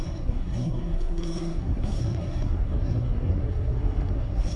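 Transit bus driving along, heard from inside the cabin: a steady low rumble of engine and road noise, with a few light rattles and clicks.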